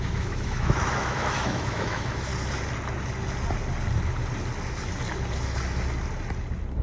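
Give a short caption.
A boat's engine running steadily at idle under wind and water noise.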